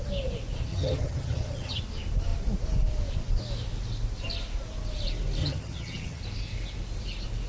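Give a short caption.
Small birds chirping faintly in short, scattered calls, over a low steady rumble.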